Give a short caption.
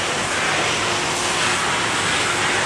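Steady hiss of background noise with a faint low hum, even throughout with no distinct events.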